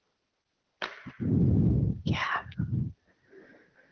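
A click about a second in, then a long, breathy exhale close to the microphone with a soft spoken "yeah" in it, quieter than the spoken cues around it.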